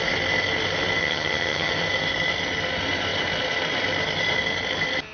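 Monoblock water pump's electric motor running with a steady high whine over a rough mechanical rattle, cutting off suddenly near the end.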